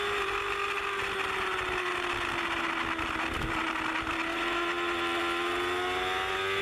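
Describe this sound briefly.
Yamaha R6's inline-four engine running at high revs under race conditions, with wind noise.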